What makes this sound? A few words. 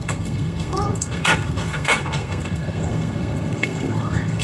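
clicks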